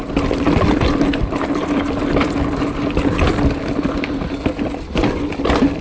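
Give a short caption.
Trek Roscoe 8 hardtail mountain bike rolling down a dirt trail: the tyres run over dirt, leaves and rocks, with a steady buzz underneath and scattered sharp knocks and rattles as the bike hits rocks and roots.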